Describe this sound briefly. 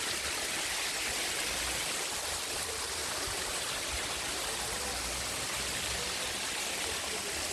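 Water of a cascading waterfall splashing and trickling over tiers of mossy rock ledges: a steady rush of falling water.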